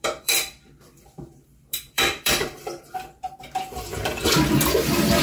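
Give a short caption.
Sharp plastic clicks and knocks as the top of a Kohler canister flush valve is twisted loose.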